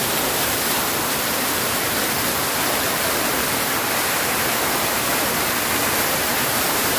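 Water from a brimming lake spilling over a long weir and rushing in a shallow sheet across the apron below: a steady, unbroken rush of falling and running water.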